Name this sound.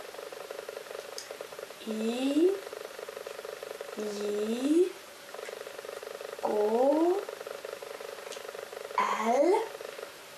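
woman's voice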